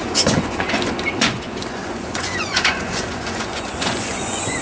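Clicks and knocks of a storm door's handle and latch as it is worked open, the sharpest about one and a half seconds in, followed by a short hiss near the end.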